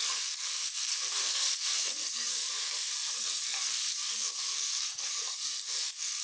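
Onion-tomato masala with ground spices sizzling as it is roasted in oil in an aluminium pressure cooker, a spatula stirring and scraping it around the pot. A steady frying hiss with frequent light clicks of the spatula against the metal.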